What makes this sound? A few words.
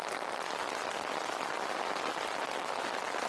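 rain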